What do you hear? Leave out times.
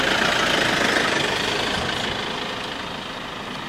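Motor vehicles on a paved road.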